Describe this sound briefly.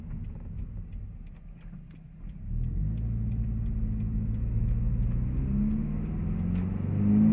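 2014 Subaru BRZ's flat-four boxer engine through a Corsa cat-back exhaust and Corsa intake, heard from inside the cabin.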